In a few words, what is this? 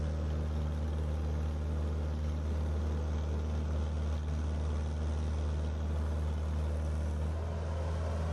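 tractor engine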